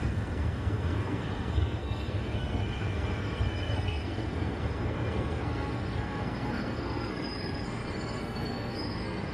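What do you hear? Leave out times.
A JR Central electric train, a 313 series coupled to a 211 series, pulling into the station and braking to a stop.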